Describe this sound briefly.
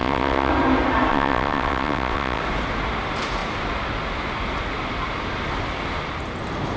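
Steady, loud rumbling noise of a busy airport departure hall.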